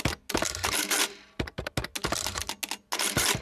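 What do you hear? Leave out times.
Rapid clicking like typing on a keyboard, in short bursts broken by moments of dead silence.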